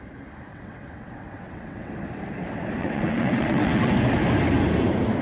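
British Rail Class 50 diesel locomotive 50049 approaching and passing close by. Its English Electric 16-cylinder engine and wheels build steadily to their loudest about four seconds in.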